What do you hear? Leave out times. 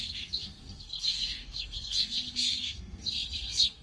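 House sparrows chirping continuously, a dense chatter of quick, high chirps.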